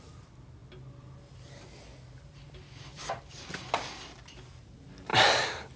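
A sudden loud burst of breath about five seconds in, a stifled laugh just before open laughter breaks out. Before it come two short, fainter breathy sounds, all over a low steady hum.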